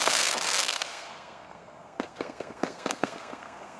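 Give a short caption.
Brothers Pyrotechnics 'Shazam' firework going off.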